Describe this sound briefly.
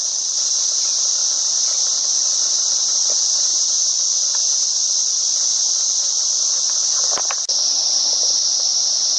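A steady, high-pitched insect chorus that drones on without a break.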